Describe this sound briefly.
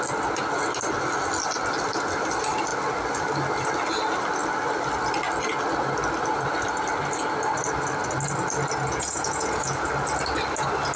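Egg frying in hot oil in a pan: a steady sizzle full of small crackles and pops.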